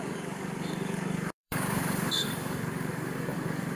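A vehicle engine idling with a steady low hum. The sound drops out completely for a moment about one and a half seconds in, and a brief high chirp comes just after.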